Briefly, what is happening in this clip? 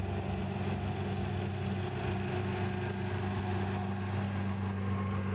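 Small vintage tractor's engine running steadily as it drives past.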